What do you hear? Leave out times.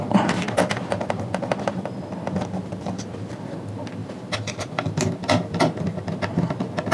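Screwdriver turning out the small mounting screws of the speaker drivers in a Bluetooth speaker's plastic housing, with the screws and parts handled.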